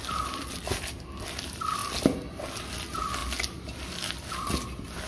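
Hands kneading a damp mix of sliced onions and urad dal flour in a steel bowl: soft, faint squelching and scraping against the metal, about one stroke a second, with a short squeak at most strokes.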